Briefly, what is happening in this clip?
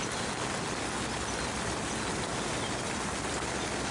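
Steady rain falling, with small drop ticks scattered through it.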